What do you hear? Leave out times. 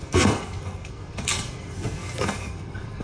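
A small hand saw blade cutting through the packing tape and cardboard on the top of a carton, in about five separate scraping strokes.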